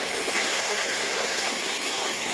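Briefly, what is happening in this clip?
Steady rush and trickle of water with no pauses.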